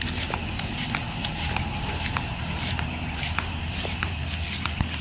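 Footsteps of a person walking, soft irregular taps about every half second, over a steady high-pitched drone of night insects.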